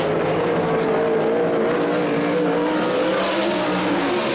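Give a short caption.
Winged sprint cars' V8 engines running hard around a dirt oval, their pitch rising and falling as they go through the turns and down the straights.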